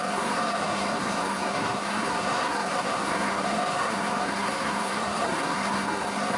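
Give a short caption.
Milling machine running a carbide end mill through a metal block in a steady 2 mm-deep slotting cut, a constant machine whine with the noise of the cutting. The cut is going smoothly.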